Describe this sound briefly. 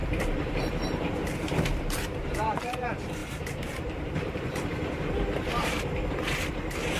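Bricklaying at work: a steel trowel scraping and spreading mortar and bricks being set down with sharp clicks and taps, over a steady mechanical drone.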